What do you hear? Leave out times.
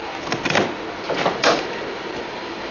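Cardboard ornament box being handled and slit open with a blade.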